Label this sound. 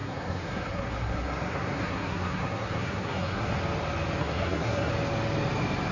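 baling press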